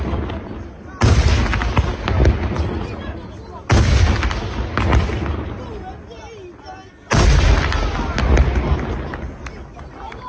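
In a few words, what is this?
fireworks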